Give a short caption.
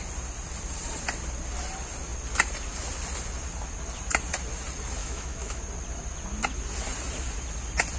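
Steady high-pitched drone of insects.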